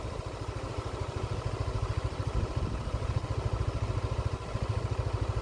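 A small engine idling steadily nearby, a low, fast, even pulsing.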